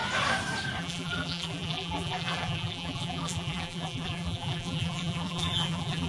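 Chickens clucking a few times in short calls, over a steady low hum, with faint light clicks.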